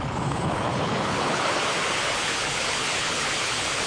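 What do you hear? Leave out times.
Swiwin SW120B model turbojet engine running: a high turbine whine climbing slowly in pitch over a steady rush of air.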